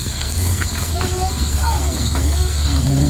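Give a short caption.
Low wind rumble on the microphone over a steady, pulsing insect chorus, with a few faint short squeaky glides.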